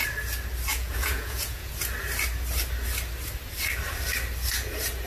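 Metal-toothed afro pick raking through short, coily natural hair: faint scratchy strokes, about two or three a second.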